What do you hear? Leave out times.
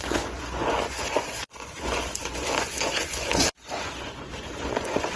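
Soft, powdery blocks of gym chalk and cornstarch being crushed.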